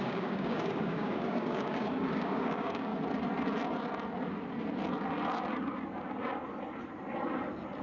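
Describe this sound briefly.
USAF F-15 fighter jet passing overhead, a loud roar from its twin jet engines.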